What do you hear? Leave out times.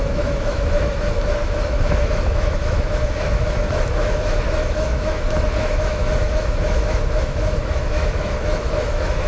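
Bicycle ride on a wet road: steady wind and road noise.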